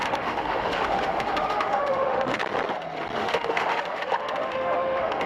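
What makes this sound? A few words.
car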